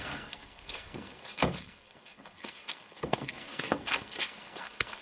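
A hoop house's metal-framed door being opened and passed through. The handle and latch click, with a loud knock about one and a half seconds in and softer knocks after it.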